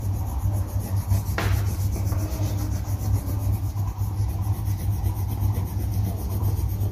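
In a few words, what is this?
pencil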